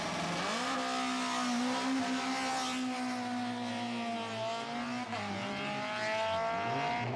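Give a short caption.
Hill-climb race car's engine revving hard: its pitch climbs through each gear and falls back at every shift or lift as the car accelerates along a winding mountain road.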